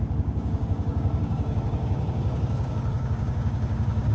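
Heavy diesel engine of a semi tractor idling, heard close to its chrome exhaust stack: a steady, even low pulsing. Shortly before the end a louder, deeper drone takes over.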